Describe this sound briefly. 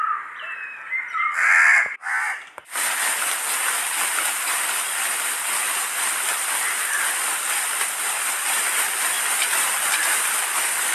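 Birds calling.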